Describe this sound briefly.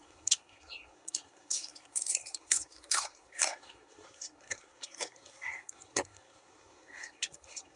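A person eating rice and fish by hand, with close-up chewing and irregular wet mouth clicks and smacks.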